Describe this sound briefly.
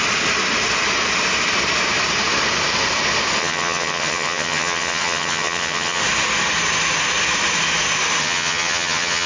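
Aircraft jet turbine running steadily on the ramp: a constant rushing hiss that does not change in level or pitch.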